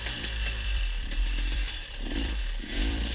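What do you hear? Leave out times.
Dirt bike engine running and revving up and down, with clatter from the bike.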